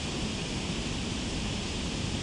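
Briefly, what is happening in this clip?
Steady rushing of water with wind buffeting the microphone.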